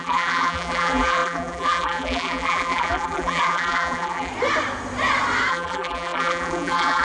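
A group of schoolgirls shouting a cheer together in high voices, in short repeated bursts.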